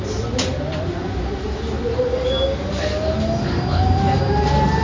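Electric traction motor of a Marcopolo Attivi Integral bus, a WEG motor, whining and rising steadily in pitch as the bus accelerates, heard from inside the cabin. Low road rumble and a few light rattles run underneath.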